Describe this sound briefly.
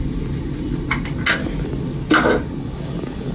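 Heating boiler firing and running with a steady low rumble, with scattered clicks and knocks of handling.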